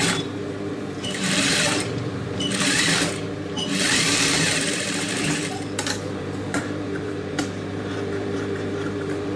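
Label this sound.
sewing machine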